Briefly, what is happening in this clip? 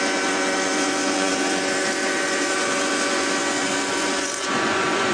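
Logosol H410 jointer-planer running with a steady hum, while a wooden board is pushed edge-down along the fence over the cutterhead.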